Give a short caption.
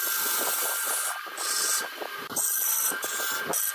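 A turning tool cutting into wood spinning on a wood lathe.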